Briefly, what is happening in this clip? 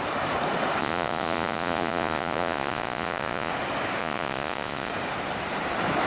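Small ocean waves breaking and washing up a sandy beach: a steady rush of surf.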